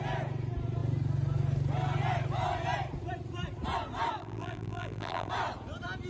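A group of protesters shouting slogans together in short, repeated shouts, over the steady low hum of an idling vehicle engine.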